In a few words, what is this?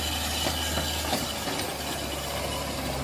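engine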